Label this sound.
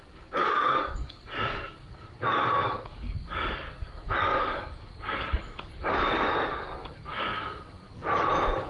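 breathing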